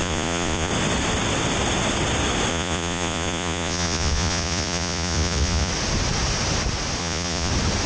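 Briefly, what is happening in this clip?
Misol-Ha waterfall pouring, a loud, steady rush of falling water heard from right behind and under the cascade, with water splashing over the camera.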